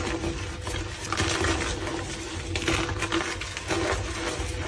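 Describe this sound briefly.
Reformed gym chalk blocks crushed and crumbled in bare hands: dry crunching and crackling as the chalk breaks into pieces and powder.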